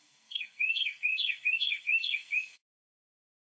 bird tweets 01
A bird tweeting.
bird, tweet